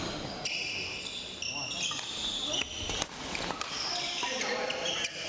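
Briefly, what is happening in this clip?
Badminton doubles rally on an indoor court.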